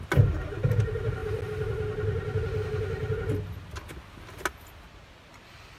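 Ford 7.3 Power Stroke diesel being cranked on its starter motor for about three seconds: a steady starter whine over uneven low chugging, which stops suddenly. A couple of sharp clicks follow.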